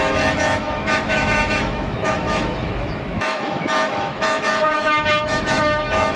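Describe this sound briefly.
Truck air horns sounding in repeated blasts, several horns overlapping on the same steady notes.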